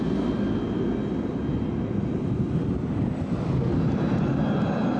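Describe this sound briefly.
Alstom Citadis 302 tram running on rails.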